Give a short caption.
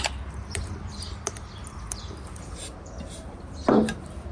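A hand mixing and pressing flour into soft dough in an enamel bowl: soft rubbing and squelching with a few dull thumps.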